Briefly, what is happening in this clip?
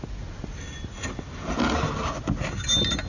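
Scraping and light metallic clinks as an aluminium heatsink fitted with binding posts and a load resistor is handled and moved about, with a few sharp clicks.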